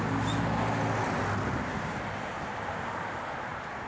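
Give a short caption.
Road traffic.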